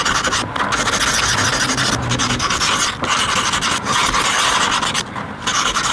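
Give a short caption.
Fine 280-grit sandpaper rubbed back and forth on the oxidized diaphragm disc of an old FIAMM air horn in wet sanding, a steady rasping with a few brief pauses.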